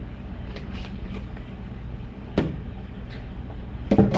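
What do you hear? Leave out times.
Kitchen handling sounds at the stove and counter.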